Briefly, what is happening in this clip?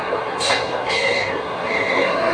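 Servonaut sound module in a 1/14 scale Volvo FH16 RC truck sounding its reversing alarm.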